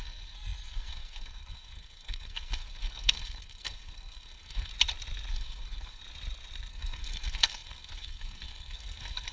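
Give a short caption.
Mountain bike ridden fast down a bumpy dirt trail: a steady low rumble of wind on the chest-mounted camera's microphone, under tyre noise and the bike's frequent irregular rattles and clacks over the bumps.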